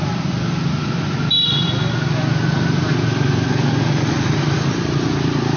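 Steady low background rumble with a short, high-pitched chirp about one and a half seconds in.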